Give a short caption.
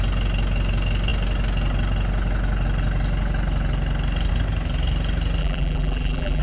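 Heavy engine running steadily, with a steady high whine over its low rumble.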